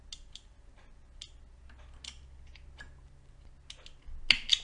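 Small scissors snipping pheasant-tail fibres at a fly-tying vise: a few faint clicks, then two sharp snips close together near the end.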